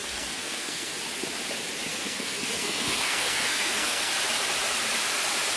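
Small waterfall cascading over rock ledges into a pool: a steady rush of falling water that grows gradually louder.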